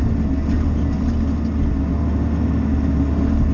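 Bobcat E42 mini excavator's diesel engine running steadily under load, with the hydraulics working the arm and bucket as it digs.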